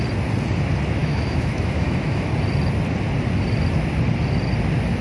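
Outdoor ambience: a steady low noise, with a short, high, trilled chirp repeating about once a second.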